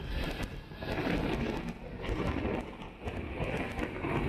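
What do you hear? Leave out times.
Wind rushing over the microphone of a camera on the roof of a moving car, mixed with road and traffic noise; the loudness swells and dips unevenly.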